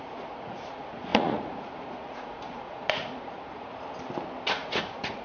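A few sharp knocks and clicks of hard objects being handled, over a low steady background hum. The loudest comes about a second in, another follows a couple of seconds later, and a quick run of three comes near the end.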